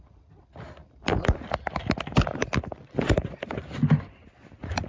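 Handling noise on a phone microphone as it is grabbed and jostled against clothing: a rapid clatter of sharp knocks and clicks with rustling from about a second in, a short pause, then more knocks near the end.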